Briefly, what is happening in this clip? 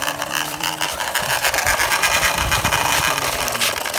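Plastic toy truck rolling across sandy, gritty dirt, its tyres crunching and rattling on the grit.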